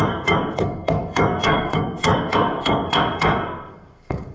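Hammer tapping a wheel seal back into the rear wheel hub of a Honda VTR1000: a steady run of about a dozen sharp, slightly ringing metallic blows at about three a second, then one last single tap near the end.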